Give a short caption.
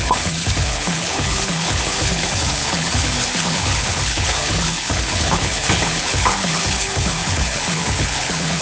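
Chili spice paste frying with a steady sizzle in a pot while a wooden spatula stirs it, knocking against the pot a few times.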